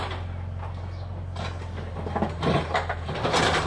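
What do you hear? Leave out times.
Hyundai wheeled excavator's diesel engine running steadily, with repeated clatter and scraping of loose stones and broken brick being dug and shifted.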